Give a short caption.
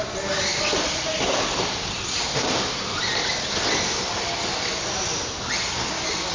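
Several electric 2WD short course RC trucks racing: a steady wash of motor whine and tyre noise.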